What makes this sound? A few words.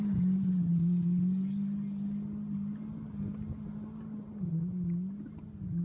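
boat engine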